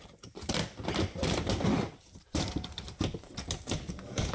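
Quick, irregular clicking and clattering, with a sudden knock about two and a half seconds in: boxed items being handled and moved about.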